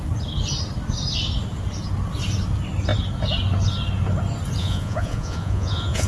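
Partridges calling: a rapid series of short, high chirps, each sliding downward, about two a second.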